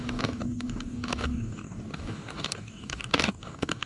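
A plastic soft-bait package crinkling and rustling as it is handled, with a run of sharp crackles that peaks about three seconds in. A low steady hum sounds under the first second and a half.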